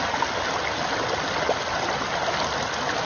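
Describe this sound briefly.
Steady rushing of a stream or creek.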